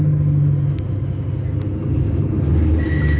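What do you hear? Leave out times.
Bombardier Flexity Outlook tram standing at a stop, giving off a steady low electrical hum with a slowly wavering mid-pitched tone.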